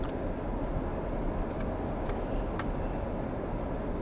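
Steady low road and engine noise inside a moving car's cabin, with a couple of faint clicks about two and a half seconds in.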